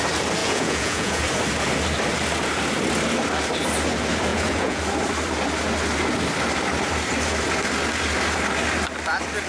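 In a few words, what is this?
train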